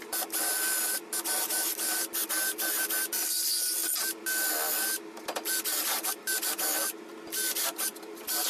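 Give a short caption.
Cordless drill boring a row of small holes through thin galvanized steel sheet.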